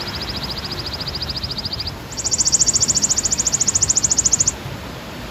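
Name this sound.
songbird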